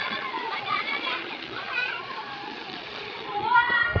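Children splashing in a shallow swimming pool, a steady wash of splashing water under many high children's voices calling out.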